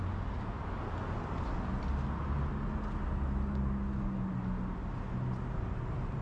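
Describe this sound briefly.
City street traffic: a steady wash of passing cars.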